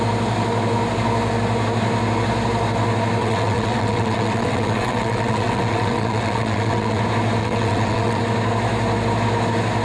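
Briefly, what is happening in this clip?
Thermotron environmental test chamber running at high temperature, its circulating fan and machinery giving a steady hum with a few fixed tones.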